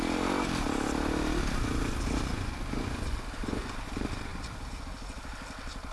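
Yamaha WR155R's single-cylinder four-stroke engine at low speed. The revs rise briefly in the first second or two, then ease off to a low, even putter of firing pulses.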